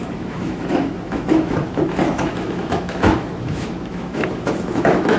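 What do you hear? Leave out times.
Bernese Mountain Dog tearing and chewing a cardboard box.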